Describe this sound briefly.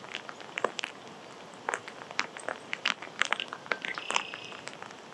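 Small animals feeding, cracking and pecking at seeds.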